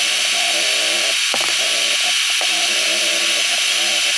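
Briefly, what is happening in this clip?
A power tool running.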